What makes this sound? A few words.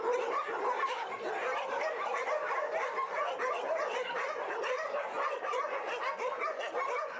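dogs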